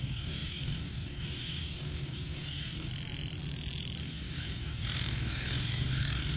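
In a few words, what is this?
frogs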